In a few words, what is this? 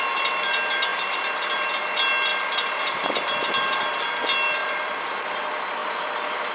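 crossing bell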